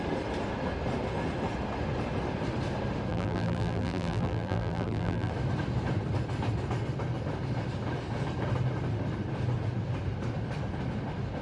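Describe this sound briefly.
Mixed freight wagons (tank cars, timber flatcars and covered hoppers) rolling past, their wheels clattering over the rail joints in a steady, loud rumble.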